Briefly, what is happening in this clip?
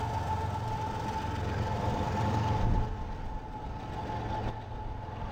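Union Pacific diesel locomotive passing close by.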